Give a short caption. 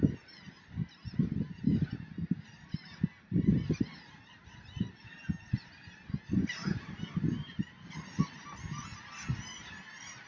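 Birds calling over irregular low thumps and rubbing.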